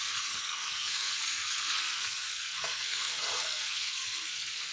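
Steady hiss of steam from a steamer pot boiling on the stove.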